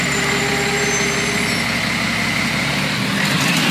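Rear-loading garbage truck's diesel engine running steadily, its pitch shifting up about three seconds in, with a louder rush of noise near the end.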